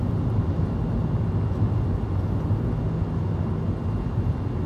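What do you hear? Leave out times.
Car cabin noise while driving: a steady low engine hum and road rumble heard from inside the car.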